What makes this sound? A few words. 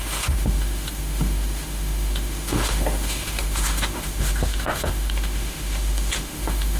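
packing tape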